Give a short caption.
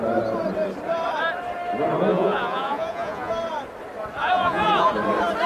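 Voices talking: a man speaking among overlapping chatter.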